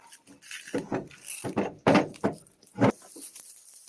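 Handling knocks and clunks of a spool of submersible pump cable being set down and shifted on a pickup's tailgate. They come as several separate knocks, the loudest about two and three seconds in.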